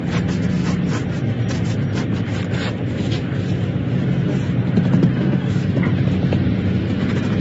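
Gritty scraping and scratching of sand and small pebbles being pushed and packed by hand around the edges of a concrete paver, in many small irregular strokes.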